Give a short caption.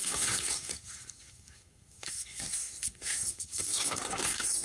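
A thin sheet of kami origami paper being folded by hand: irregular spurts of rustling and sliding as the sheet is moved, with sharp crinkles and clicks as fingers press the creases, broken by short pauses.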